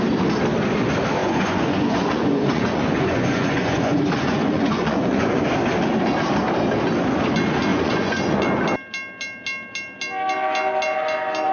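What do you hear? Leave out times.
Loaded freight cars rolling past with a steady rushing rumble and the clack of wheels over rail joints.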